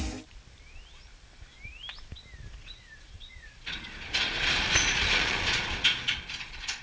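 A small bird chirping a series of short calls, some gliding up and some down, followed by a rushing noise with scattered clicks.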